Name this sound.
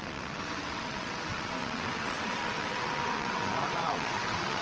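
crowd ambience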